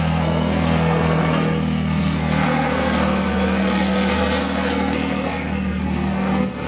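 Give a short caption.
Heavy Hino cargo truck's diesel engine running loud and low.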